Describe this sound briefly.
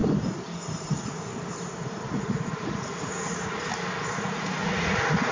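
GFR class 40 (060-EA) electric locomotive hauling a freight train of tank wagons as it approaches, its running noise and a steady low electrical hum growing louder.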